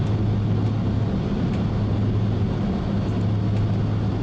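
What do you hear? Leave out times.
Jet airliner cabin noise with the engines running.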